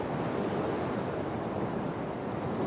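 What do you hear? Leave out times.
Ocean surf breaking and washing among shoreline rocks: a steady rush of white water.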